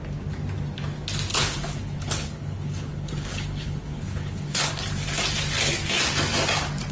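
Tape being peeled off the edges of a painting on paper: a few rasping rips about one and a half seconds in, then a longer run of them in the second half. A steady low hum sits underneath.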